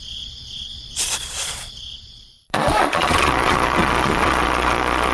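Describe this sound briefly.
Tractor engine running steadily.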